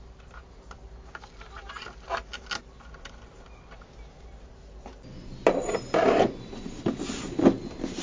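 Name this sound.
electric drill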